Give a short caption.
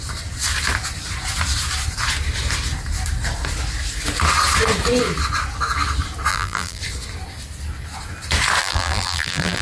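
Handling noise of a leather wallet being turned over and folded open in the hands: soft rustles and light clicks.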